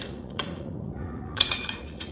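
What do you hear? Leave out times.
Hex key tightening the bolts of a hydraulic disc-brake caliper on a bicycle: scattered small metallic clicks and ticks of the tool working the bolt.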